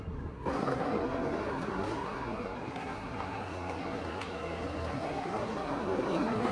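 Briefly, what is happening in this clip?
Steady wind on the microphone mixed with water washing at the harbour's edge, with a low steady hum underneath.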